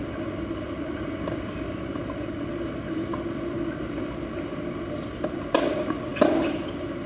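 Steady low background hum, then two sharp tennis ball impacts a little under a second apart near the end.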